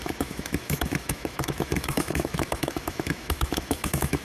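Fingers typing out a text message: rapid, irregular clicks and taps, several a second.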